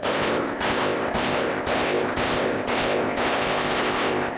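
Automatic rifle fired into the air in celebration, very loud and close: long bursts of automatic fire, one after another, with brief breaks about every half second.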